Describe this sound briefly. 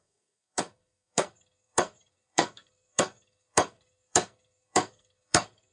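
Hammer tapping a small chainsaw part down into place.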